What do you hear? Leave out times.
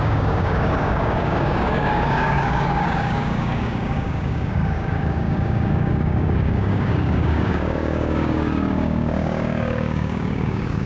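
Jet engines of a Boeing 737 airliner running as it taxis.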